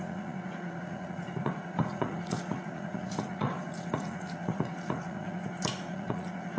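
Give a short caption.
Mukbang eating sounds close to the microphone: soft, wet chewing and mouth noises with scattered small clicks and ticks, over a steady low hum.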